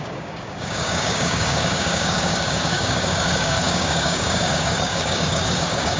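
502 cubic-inch big-block Chevrolet V8 in a hot-rodded 1938 Chevrolet pickup, idling steadily with a fast, even beat. It comes in abruptly about half a second in, over quieter background before it.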